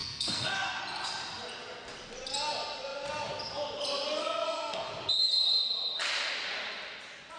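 Pickup basketball play on a hardwood gym floor: the ball bouncing, sneakers squeaking in short high squeals, and players calling out, all echoing around a large hall.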